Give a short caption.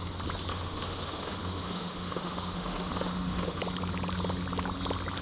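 Baitcasting reel being wound in to retrieve a topwater lure.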